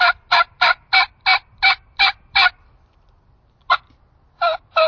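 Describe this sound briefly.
Woodhaven Ninja Venom three-reed diaphragm mouth call, with a snake-tongue top reed, blown to imitate a hen turkey: a few single notes.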